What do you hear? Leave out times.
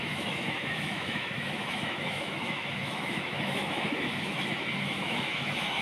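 A passenger train rushing past close by: a steady rumble and rattle of wheels over the rails.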